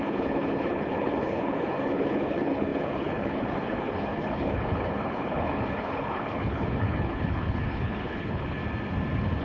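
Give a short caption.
Airbus A220-300's twin Pratt & Whitney PW1500G geared turbofans on landing approach: a steady jet rumble with a thin high whine on top.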